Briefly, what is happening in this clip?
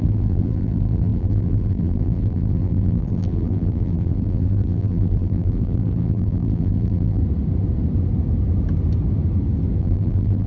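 Steady cabin noise inside an Airbus A320-232 on approach: a deep, even rumble of airflow and its IAE V2500 turbofan engines, with a faint steady whine.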